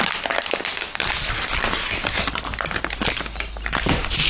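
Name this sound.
baking paper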